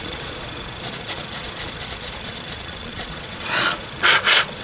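A coloured pencil shading lightly on thin book paper in faint, quick scratchy strokes. Near the end there is a soft breath in, then two short, louder puffs of breath.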